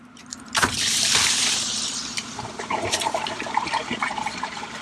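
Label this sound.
draining water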